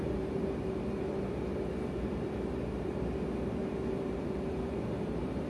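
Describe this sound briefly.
Steady background hum: one constant mid-low tone over a low rumble, with no distinct event.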